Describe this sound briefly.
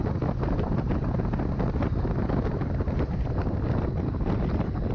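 Heavy wind buffeting the microphone: a loud, steady low rumble with frequent small crackles.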